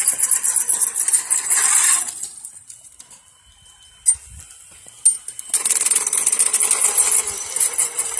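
Losi DBXL 1/5-scale RC buggy, running a Castle Creations Mamba XLX brushless system on 8S, driving under load as it tows a cart: high-pitched motor whine with rolling tyre and cart-wheel noise on concrete. It runs in two spells of about three seconds, with a quieter pause between them.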